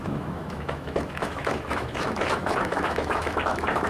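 Small audience applauding, a scattered patter of claps that thickens about a second in.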